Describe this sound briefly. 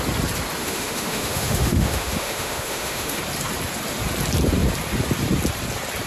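Steady rain falling.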